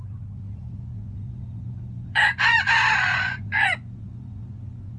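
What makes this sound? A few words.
rooster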